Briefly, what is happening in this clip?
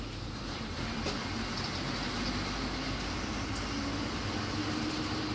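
A bus engine running under way with road noise, heard from inside the driver's cabin.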